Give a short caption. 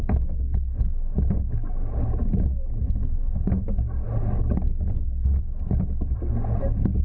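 Racing rowing shell under way at race pace: wind buffeting the boat-mounted camera's microphone and water rushing along the hull, with the frequent clicks and knocks of oars and rigging.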